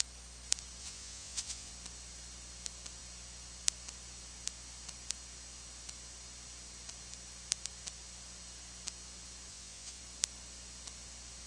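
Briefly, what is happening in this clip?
Recording noise with no game sound.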